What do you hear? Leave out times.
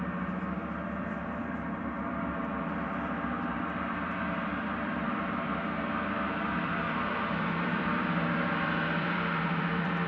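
Large hammered suspended gong played with a mallet.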